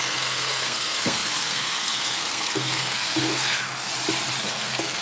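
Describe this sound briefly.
Broccoli and pork belly stir-frying in oil in a wok: a steady sizzle with the spatula stirring and scraping, and a couple of sharp knocks of the spatula.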